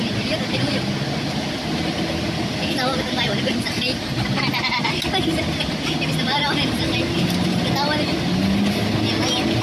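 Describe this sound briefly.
Van engine and road noise heard from inside the moving cabin, a steady hum whose pitch shifts up and down as the van changes speed.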